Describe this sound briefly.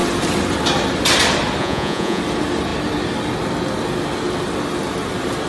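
Waste shredder and conveyor line running: a steady industrial machine drone with a constant hum.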